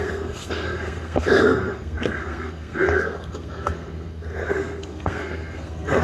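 A hiker breathing heavily close to the microphone while climbing a steep stony path, one breath swell about every second and a half, with sharp clicks of footsteps on loose stones and rock steps.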